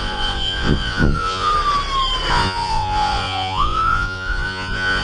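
Police car siren on a wail, its pitch falling slowly and then sweeping back up quickly about once every five seconds, heard from inside the pursuing car. A couple of short thumps come about half a second in.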